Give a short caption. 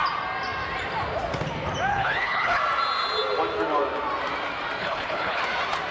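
Indoor volleyball rally on a hardwood court: the ball is served and struck, sneakers squeak on the floor, and players call out to each other.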